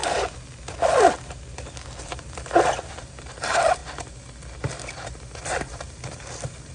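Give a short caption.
A spinach wrap being pressed down flat in a hot pan, giving a short crinkling squish with each press.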